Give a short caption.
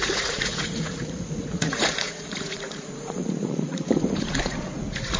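A hooked redfish thrashing and splashing at the water's surface beside the boat as it is landed, in several bursts.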